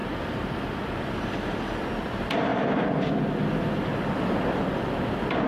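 Volvo FMX tipper truck dumping fill from its raised body while the truck edges forward, over steady diesel engine noise. Two sharp bangs come about three seconds apart, each followed by about a second of rumbling as the load slides out.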